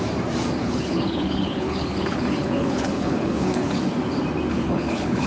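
Steady low outdoor rumble, with a few faint short chirps higher up.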